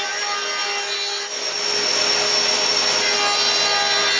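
Benchtop jointer running with a steady whine, its cutterhead planing the edge of a walnut board. It grows louder and rougher about one and a half seconds in as the cut bites.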